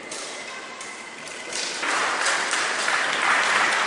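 A crowd bursts into applause about two seconds in and keeps clapping, louder than the faint tapping before it.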